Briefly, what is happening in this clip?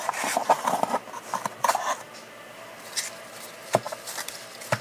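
Trading cards being handled inside a cardboard storage box: cards rustling and scraping against each other and the cardboard walls, with scattered sharp taps and clicks coming in irregular bursts.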